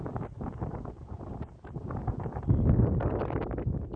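Wind buffeting the microphone: an uneven, gusty low rumble that grows louder about three seconds in.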